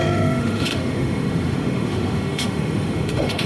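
Multi-lock handle of an aluminium casement window being worked by hand: a sharp metallic click with a short ring at the start, then a few lighter clicks, over a steady low background rumble.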